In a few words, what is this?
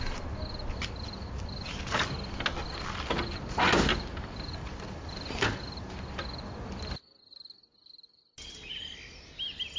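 birds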